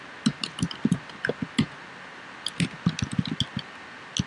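Computer keyboard keys being tapped, typing a few words in two quick runs of keystrokes with a short pause about two seconds in.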